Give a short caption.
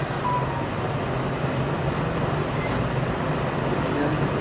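Steady background hum with an even noise haze, with no speech over it.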